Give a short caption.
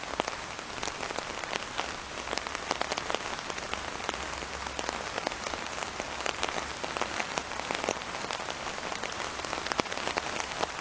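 Steady rain falling, a dense spray of small drop ticks over a continuous hiss, with no pause or change.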